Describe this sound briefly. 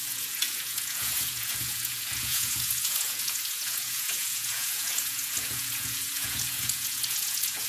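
Pot roast sizzling as it browns in oil in a stainless electric skillet.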